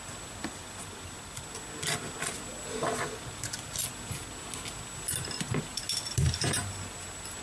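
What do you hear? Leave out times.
Irregular small clicks and taps of hand tools and parts on an iPhone 7 being reassembled.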